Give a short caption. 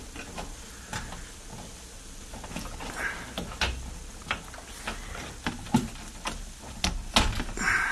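Irregular light clicks, taps and rubbing from handling solid copper ground wires and plastic push-in wire connectors inside an electrical box.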